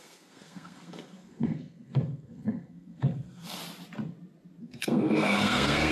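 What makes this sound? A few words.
lawn mower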